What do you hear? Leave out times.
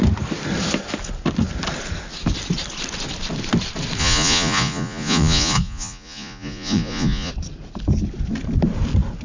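Handling noise on a Hobie plastic fishing kayak as it is launched and moved on the water: irregular knocks and thunks against the hull.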